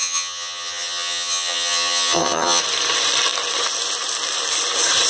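Onion, ginger and garlic paste frying in hot desi ghee in a stainless steel pressure cooker pan, sizzling as a plastic spoon stirs it. The sizzle dips just after the start as the last of the paste goes in, then builds again. A brief louder clatter comes about two and a half seconds in.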